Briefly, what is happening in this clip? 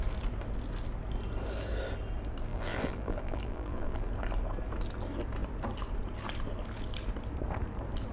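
Close, wet eating sounds of rice with curries: chewing, lip smacks and the squish of soft food, as irregular small clicks.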